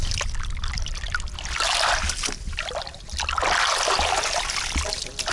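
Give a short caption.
Shallow water splashing and trickling in irregular bursts, with a steady low rumble underneath.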